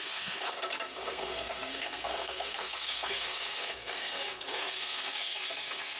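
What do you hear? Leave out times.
Hot water running from a tap into a sink, a steady hiss and patter over the soaked plastic casing of a cassette recorder.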